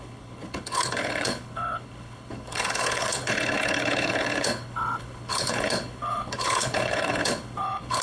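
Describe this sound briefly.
Bell System 500 rotary telephone being dialled: the rotary dial whirs and clicks as it runs back, and after each digit a short two-tone touch-tone beep comes from the handset earpiece as the DialGizmo pulse-to-tone converter turns the dial pulses into tones. There are about ten such beeps.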